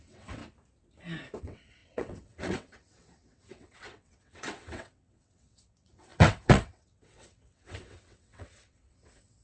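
Rummaging through household things in search of a felt-tip marker: scattered light knocks and rustles, with two loud knocks in quick succession about six seconds in.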